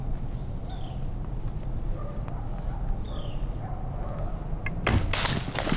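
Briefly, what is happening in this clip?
Steady high-pitched drone of insects in woodland, with two short falling bird notes.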